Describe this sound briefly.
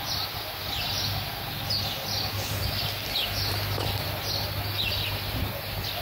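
Small birds chirping in the background: many short, high chirps repeated all through.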